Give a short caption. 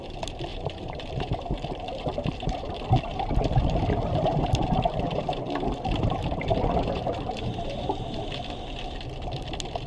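Muffled underwater sound picked up by a submerged camera.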